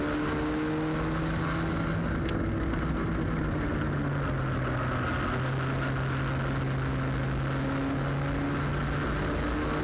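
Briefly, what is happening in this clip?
Sport compact race car's four-cylinder engine at full racing speed, heard on board. The engine note climbs steadily along the straights and drops back as the driver lifts for the turns, several times over, with steady wind and road noise underneath.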